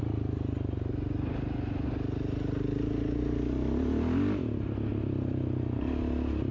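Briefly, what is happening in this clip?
Yamaha Raptor 700R ATV's single-cylinder engine running while riding trails, its pitch rising and falling in steps as the rider works the throttle and gears.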